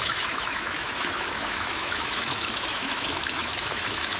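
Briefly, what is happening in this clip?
A steady stream of water pouring from an inflow pipe into a round fish-rearing tank and splashing onto the water surface.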